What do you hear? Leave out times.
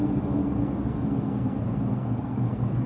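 MTR M-train (Metro Cammell electric multiple unit) running past close by in a tunnel: a loud, steady rumble of wheels on track.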